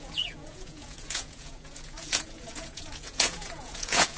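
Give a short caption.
Plastic courier mailer bag being handled and torn open by hand: several short crinkling rips.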